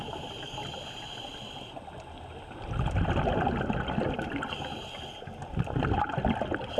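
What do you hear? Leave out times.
Scuba diver breathing through an open-circuit regulator, heard underwater through the camera housing.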